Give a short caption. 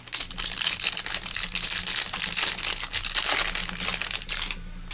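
A 2023 Panini Absolute Football trading-card pack wrapper being torn open and crinkled.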